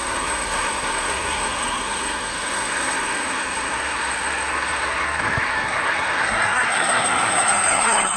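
Steady rushing noise of distant vehicles, slowly growing louder, with a thin high whine coming in near the end.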